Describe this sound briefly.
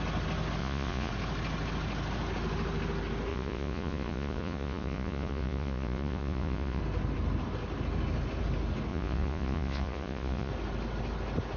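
Isuzu Forward dump truck's diesel engine idling steadily.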